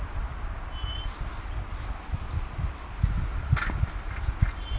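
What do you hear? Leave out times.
A few hollow knocks and clacks of a steamed wooden stick being worked against the grooved rollers and frame of a metal stick-straightening jig, over a low, uneven rumble.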